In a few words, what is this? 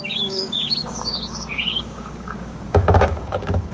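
bird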